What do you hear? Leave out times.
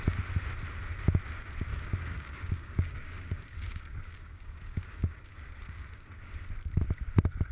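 Wind buffeting the camera's microphone with an irregular low rumble, over the hiss of skis sliding on packed snow during a downhill run.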